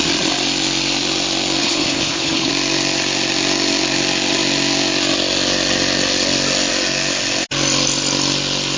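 DeWalt cordless reciprocating saw running steadily, its blade sawing into a wooden board. The sound breaks off for an instant near the end and stops suddenly.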